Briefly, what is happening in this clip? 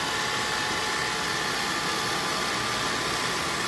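iRobot Roomba 671 robot vacuum running steadily as it drives back onto its charging dock, a constant motor hum and whir with a faint steady whine.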